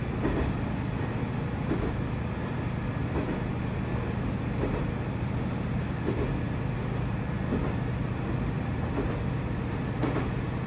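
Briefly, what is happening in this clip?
Tosa Kuroshio Railway 8000-series diesel railcar running along the line with a steady low engine drone. Its wheels click over rail joints in a recurring rhythm, with a few sharper clacks along the way.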